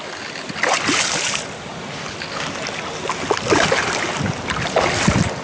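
A hooked snook thrashing at the water's surface, making several splashes: about a second in, near four seconds, and again around five seconds.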